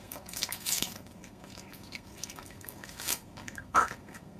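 Close-up chewing of a mouthful of gum, irregular clicking and smacking sounds, with a short vocal sound about four seconds in.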